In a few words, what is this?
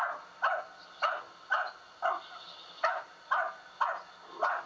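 dog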